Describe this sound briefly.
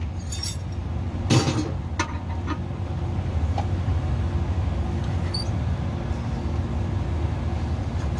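A steady low engine hum in the background, with scattered metallic clinks and knocks from tools and parts being handled in a forklift's engine bay.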